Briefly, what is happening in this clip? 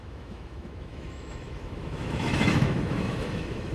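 A vehicle passing by.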